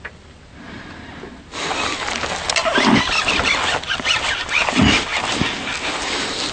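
Rustling and clicking handling noise that starts suddenly about one and a half seconds in, with a couple of dull thumps, as a fishing rod bent by a hooked fish is worked and its reel cranked.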